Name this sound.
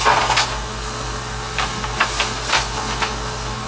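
clicks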